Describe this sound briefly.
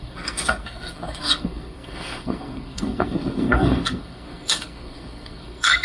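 A metal spoon clinking and scraping against a glass measuring cup and a small stainless steel cup as egg whites are poured out to be weighed.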